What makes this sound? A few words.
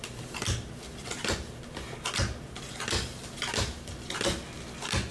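trading cards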